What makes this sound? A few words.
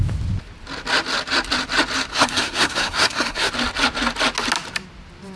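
bow saw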